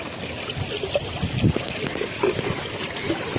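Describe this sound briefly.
Seawater flowing steadily along a tidal channel between the rocks.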